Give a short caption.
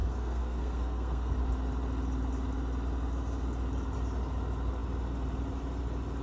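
Sutphen SL100 aerial ladder fire truck's diesel engine idling steadily.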